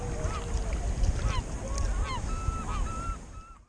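A flock of waterbirds calling, many short overlapping calls, over a steady low rumble; it all fades out near the end.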